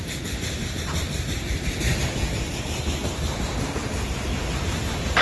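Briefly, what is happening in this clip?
Freight train of autorack car carriers rolling past at close range: a steady low rumble of wheels on rail.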